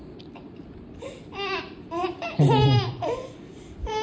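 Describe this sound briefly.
A small child babbling and laughing in short, high-pitched bursts, about six of them, with pauses between.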